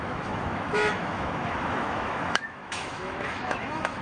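A single sharp smack about two and a half seconds in, a pitched baseball striking leather or a bat at home plate, over steady outdoor ballfield noise. A short horn-like toot sounds about a second in.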